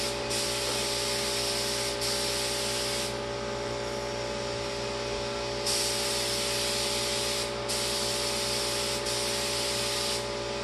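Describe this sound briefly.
Lacquer spray gun hissing in long bursts as the trigger is pulled and released, over the steady hum of a motor.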